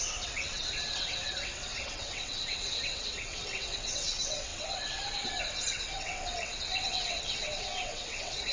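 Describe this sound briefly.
Several wild birds calling and chirping over a steady, high-pitched pulsing buzz.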